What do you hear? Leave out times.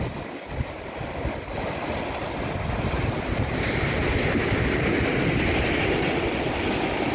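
Sea water washing against the shore below, with wind buffeting the microphone in a low gusty rumble.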